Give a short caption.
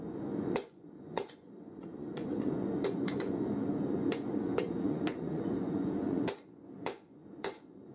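Hand hammer striking a spring fuller on a red-hot 24mm round steel bar on the anvil, fullering a groove.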